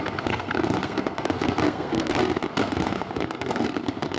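Finale barrage of aerial firework shells bursting, many reports overlapping so closely that they run together into a continuous, loud crackling rumble with no gaps.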